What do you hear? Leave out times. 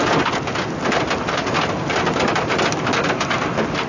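Steady rain falling, thick with the ticks of individual drops, at an even level throughout.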